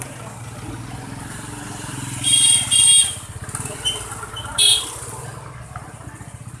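A motor vehicle engine runs close by with a steady low hum. There are two short, loud, high-pitched sounds about two and a half seconds in and a third about four and a half seconds in.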